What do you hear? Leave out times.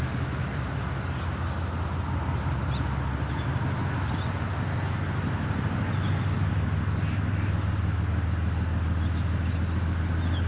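Diesel freight locomotives running with a low, steady engine hum as the train crawls out of the yard.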